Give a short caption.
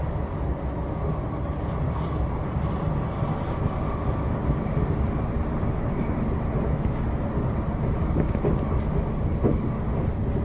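Inside a C151 metro train running at speed: a steady rumble of wheels and motors.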